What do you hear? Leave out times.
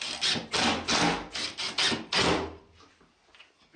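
Cordless drill/driver driving screws through a metal shelf bracket into an OSB wall, in a series of short bursts.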